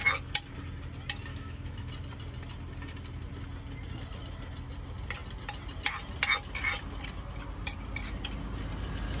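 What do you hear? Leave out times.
Utensils clinking and scraping as salad is stirred and mixed.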